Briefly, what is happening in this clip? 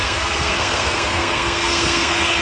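Airbus A330 jet engines running as the airliner moves along the runway.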